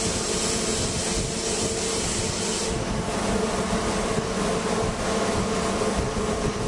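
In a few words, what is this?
machinery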